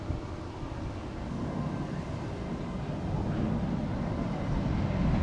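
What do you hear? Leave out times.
Storm wind buffeting the microphone.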